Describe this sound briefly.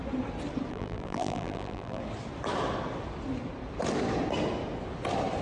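Badminton rackets hitting a shuttlecock back and forth in a rally.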